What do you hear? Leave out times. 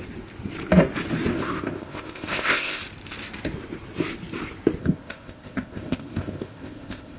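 Black leather boots being handled in and out of a cardboard box: the box and packing paper rustling and crinkling, with scattered light knocks and taps of the boot against the cardboard.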